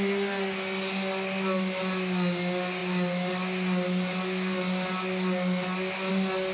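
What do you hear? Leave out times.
Corded electric orbital sander running steadily as it sands a patch of body filler, a constant motor hum with overtones.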